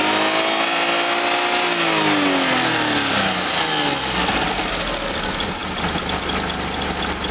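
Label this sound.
car engine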